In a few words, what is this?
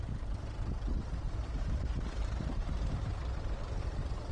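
tractor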